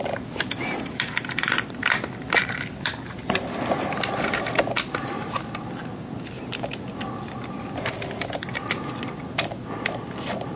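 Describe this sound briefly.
Small plastic clicks and snaps from a Transformers Masterpiece MP-54 Reboost figure in car mode as its doors and panels are opened and its parts worked.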